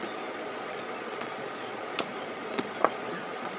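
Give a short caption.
Irregular sharp metallic clicks and snaps, a few louder than the rest, as a flathead screwdriver and pliers pry spot-welded nickel strips off 18650 cells in a plastic cell holder. A steady hum runs underneath.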